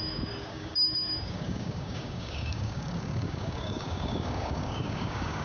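Busy city road traffic: a steady rumble of passing cars and buses, with brief high bell-like rings at the start, about half a second in, and again near the end.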